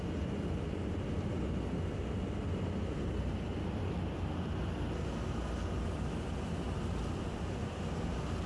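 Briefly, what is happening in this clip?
Amphibious duck boat's engine running steadily, heard from aboard as an unbroken low rumble.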